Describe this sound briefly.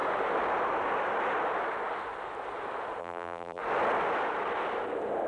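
Ocean waves breaking on a beach, a continuous surf wash that swells and ebbs.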